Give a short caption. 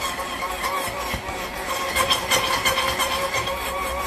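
Electric blender motor running, whirring basil leaves with water and oil into an emulsified basil mayonnaise.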